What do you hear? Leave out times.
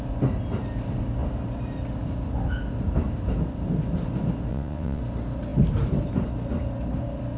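313 series electric train running, heard from inside the carriage: a steady rumble and hum.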